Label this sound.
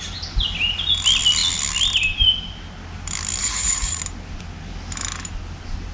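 fishing reel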